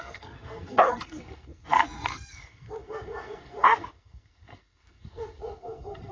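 Muzzled Belgian Malinois yelping and crying in sharp, high-pitched bursts about a second in, at two seconds and near four seconds, then whimpering in quieter quick pulses: the dog's reaction to being held for a veterinary injection.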